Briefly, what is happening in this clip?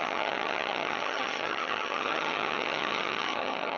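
Jet engines of a twin-engine widebody airliner at takeoff power on its takeoff roll: a loud, steady rushing sound.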